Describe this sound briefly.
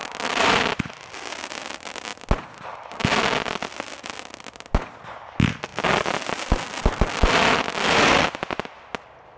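TNT Fireworks Electro Strike 16-shot cake firing.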